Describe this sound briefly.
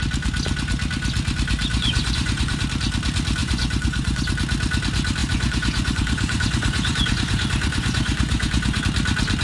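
Kubota tractor engine running steadily under work, with an even firing beat and a thin steady whine above it; a few short high chirps sound now and then.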